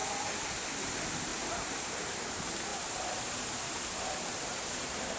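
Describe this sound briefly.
Steady rushing splash of the memorial's fountains under the chatter of a crowd.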